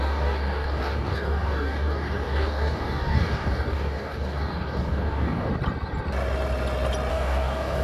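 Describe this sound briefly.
Engine of small earthmoving machinery running steadily.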